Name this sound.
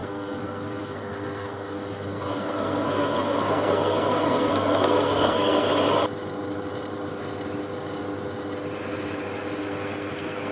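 lathe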